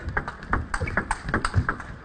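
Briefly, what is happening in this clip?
Table tennis rally.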